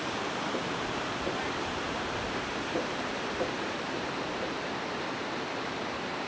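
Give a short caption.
Water rushing steadily over a shallow, ledged waterfall and rapids.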